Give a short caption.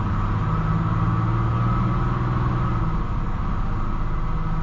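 Mercedes diesel engine of a Thomas HDX school bus running steadily.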